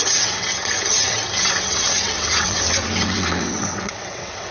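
A metal ladle stirring and scraping around a steel kadhai of bubbling sugar syrup, with a clank as it first strikes the pan and a sharp knock about four seconds in. The syrup is nearly cooked to its sticky stage.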